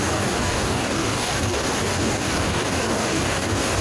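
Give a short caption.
Shallow mountain river running over stones and riffles: a steady rush of flowing water.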